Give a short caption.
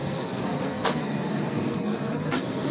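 Helsinki metro train running through the tunnel, heard from inside the front car: a steady rolling rumble with about eight sharp, irregularly spaced clacks from the wheels and track.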